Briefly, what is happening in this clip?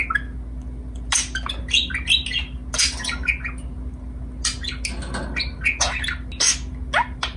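Budgerigar chattering excitedly: a rapid run of chirps, clicks and warbles, with a couple of short pauses.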